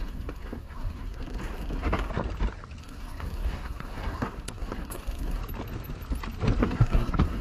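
Mountain bike ridden over a rough, rooty trail: irregular rattling and knocking from the bike and tyres, over a steady low rumble on the microphone.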